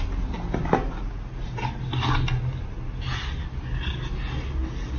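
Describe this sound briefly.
A small cardboard box being handled and its tuck-in lid pulled open: scattered rubbing and scraping of cardboard against hands and the table, with a few light taps.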